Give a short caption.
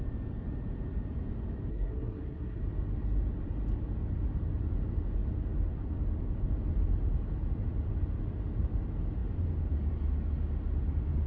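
Steady road, tyre and engine rumble of a moving car, heard from inside the cabin.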